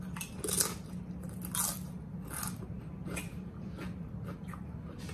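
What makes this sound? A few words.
chip chewing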